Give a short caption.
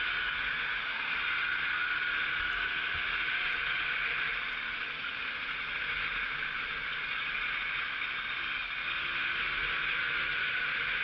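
Hercules MX1 moped's small two-stroke engine running under way, its faint engine note rising and falling a little, under a steady rush of wind and road noise.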